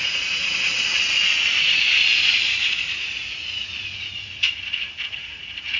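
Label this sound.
model train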